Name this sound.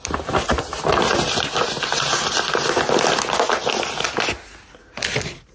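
plastic packaging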